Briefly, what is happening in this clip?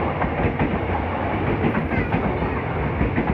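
A passenger train passing close by on the track.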